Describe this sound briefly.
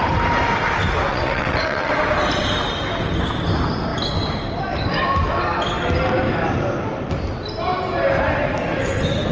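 A basketball being dribbled on a hardwood court, repeated bounces, mixed with players' and spectators' voices, all echoing in a large sports hall.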